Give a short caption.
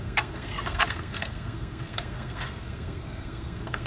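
Plastic wheel cover being pressed and snapped back onto a steel wheel.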